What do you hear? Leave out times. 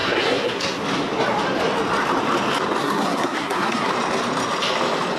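A metal coconut scraper scraping soft flesh from inside a young coconut shell.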